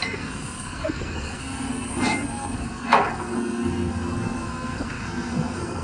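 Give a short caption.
Caterpillar 320D hydraulic excavator digging: its diesel engine runs steadily under load.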